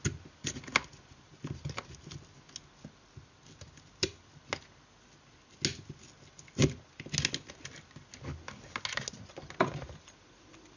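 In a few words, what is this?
pry tool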